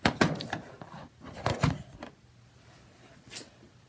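Handling noise from the recording iPad being moved and set down: two short clusters of knocks and rubbing about a second apart, then a faint scrape near the end.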